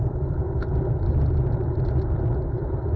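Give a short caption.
Wind rushing over the microphone and tyres rolling on a gravel path as a Focus Mares cyclocross bike is ridden, with scattered clicks and rattles from the bike on the rough surface.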